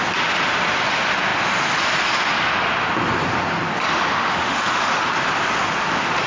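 Ice hockey play on a rink: skate blades scraping and carving the ice in several sharp, hissing surges over a steady din from the arena.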